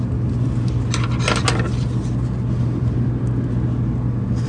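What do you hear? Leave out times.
Light clicks and taps of a hobby knife and steel tweezers being handled against a steel ruler while cutting and picking up small strips of reflective tape.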